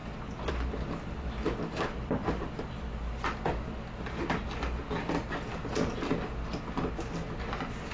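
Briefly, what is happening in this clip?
Irregular light clicks and taps of electrical wires and plastic wire nut connectors being handled and arranged, with a few sharper knocks, over a faint low steady hum.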